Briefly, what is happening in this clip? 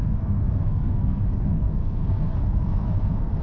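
Steady low rumble of a car driving along at speed, heard from inside the cabin: engine, tyre and wind noise.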